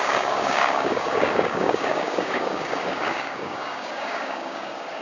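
Helicopter passing overhead, its rotor beating loud at first and then fading steadily as it flies away.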